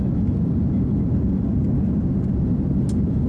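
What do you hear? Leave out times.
Steady low rumble of an Airbus A330-300's engines and rushing air, heard inside the passenger cabin while the jet climbs after takeoff.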